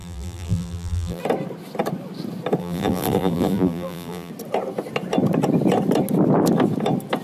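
A screw-type brake piston tool being wound by hand on a VW Golf VI brake caliper, pushing the piston back: a stream of uneven metallic clicks and scraping from the turning threaded rod. It starts about one and a half seconds in and gets busier in the second half.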